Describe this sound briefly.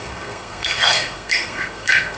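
A steel spoon scraping and knocking against a pan while stirring sliced onions and chillies frying in oil: about nine short, irregular scrapes.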